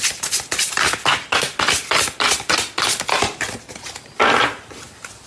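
A deck of angel oracle cards being shuffled by hand: a quick run of papery slaps and flicks, about four a second, then one louder slap just before four and a half seconds in as the shuffling stops.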